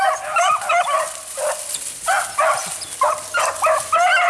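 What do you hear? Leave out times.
A pack of beagles baying, many voices overlapping in a continuous chorus as they run a rabbit.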